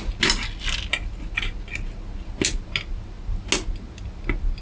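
Long-nose pliers clicking and scraping on a small plastic wire-to-board plug as it is pulled out of its header on a circuit board; the plug is glued in. A handful of sharp clicks at uneven intervals, loudest at the very start, with lighter ticks and scrapes between.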